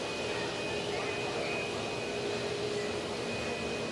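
Vertical wind tunnel for indoor skydiving running: a steady rush of air from its big fans, with a constant hum and a high tone on top.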